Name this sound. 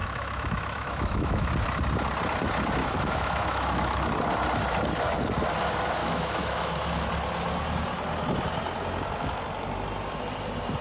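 tractor engine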